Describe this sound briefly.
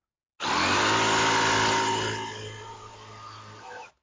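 Cordless jigsaw cutting through the OSB sheathing of a structural insulated panel, running in three stretches that each start at full speed and ease off. The stretches are split by two gaps of dead silence, with a short click in the first gap.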